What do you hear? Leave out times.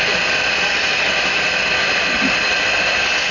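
Wood lathe running with a steady hum from its drive while a hand-held chisel cuts into the spinning wooden blank, a continuous hissing scrape of wood being turned into shavings.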